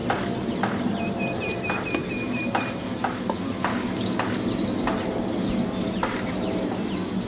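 Outdoor field ambience of insects chirping in short, high trills repeated every second or so, with a run of about eight even, quick notes about one and a half seconds in.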